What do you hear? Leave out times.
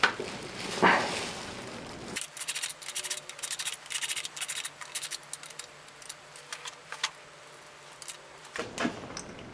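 Metal clinks and taps as a water pump and its pulley are fitted by hand to an engine.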